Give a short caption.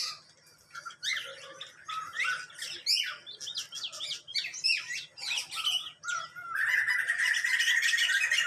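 A mixed flock of aviary birds calling over each other in many short chirps and squawks.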